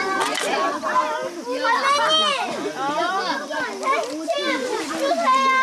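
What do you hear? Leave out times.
Many children's voices chattering and calling out over one another, with one or two sharp clicks of stone being knapped.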